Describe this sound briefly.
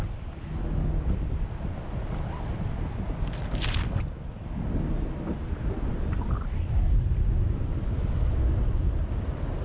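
Wind buffeting the camera microphone: an uneven, rumbling rush of air.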